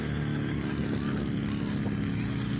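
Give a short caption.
Fire pump engine running steadily at constant high speed, with faint shouting in the distance.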